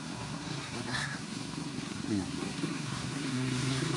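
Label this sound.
engine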